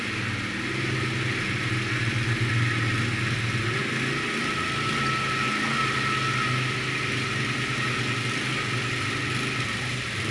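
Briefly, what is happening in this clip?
Can-Am ATVs wading up a shallow stream: engines running at steady throttle under a dense hiss of water splashing and churning around the wheels.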